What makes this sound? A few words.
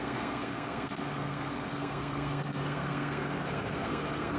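computer mouse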